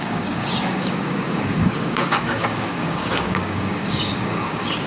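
Small birds chirping faintly and repeatedly in the background, with two sharp clicks about a second and a half apart near the middle.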